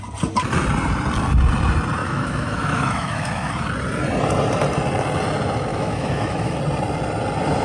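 Sears de luxe kerosene flame sprayer's burner hissing steadily once lit, starting abruptly about half a second in, while its preheat coil is still heating the fuel. A low thump comes about one and a half seconds in.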